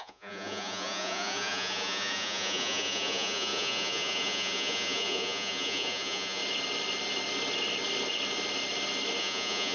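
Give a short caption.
Warco WM180 mini lathe starting up with a rising whine and running steadily while its tool takes a turning cut along a brass part.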